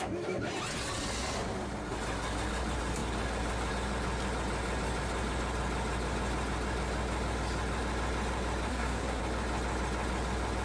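KhTZ T-150K tractor's diesel engine idling steadily, heard from inside the cab; it comes in abruptly right at the start.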